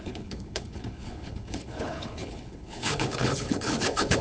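Hand tools clicking and scraping on metal as the fuel filler neck's bracket is fastened to the car's underbody, with a quick run of sharp clicks about three seconds in.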